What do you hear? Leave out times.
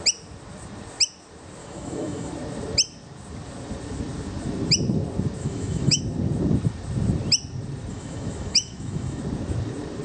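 Fledgling noisy miner begging calls.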